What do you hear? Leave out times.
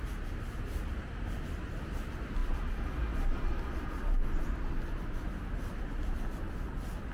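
Steady low rumble of city traffic.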